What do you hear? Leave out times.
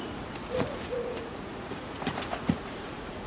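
Honeybees buzzing around an open hive, with single bees humming past now and then. Hive frames being shifted and lifted give sharp clicks and knocks.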